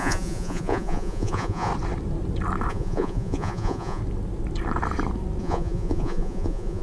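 A mouthful of red wine being swished and chewed around the mouth during tasting, with short irregular wet slurping noises as air is drawn through it, the longest near the start and about four and a half seconds in.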